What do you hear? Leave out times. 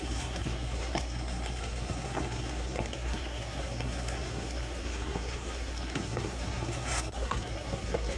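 Thick strawberry-cranberry jam at a full rolling boil in a stockpot: a steady bubbling with scattered small pops, while a wooden spoon stirs through it.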